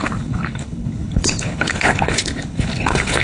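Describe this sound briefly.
German Shepherd chewing a piece of raw chicken.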